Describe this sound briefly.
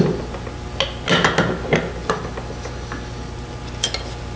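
Scattered light clinks and taps of steel and aluminium engine parts, 7.3 Powerstroke pistons and connecting rods, being picked up, fitted together and set down on a metal workbench, with quiet gaps between the knocks.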